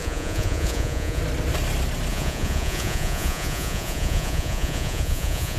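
Medium bus's engine idling, heard loud from inside the cabin at the front: a steady, deep rumble.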